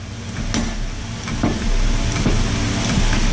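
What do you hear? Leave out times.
Hand screw press pressing a ball bearing onto the shaft of an air-conditioner fan-motor rotor.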